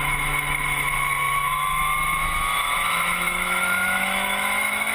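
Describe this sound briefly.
Motorcycle engine at speed.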